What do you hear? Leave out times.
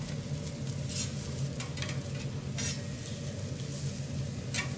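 Vegetables sizzling in oil on a hot teppanyaki steel griddle, over a steady low hum, with scattered sharp clicks.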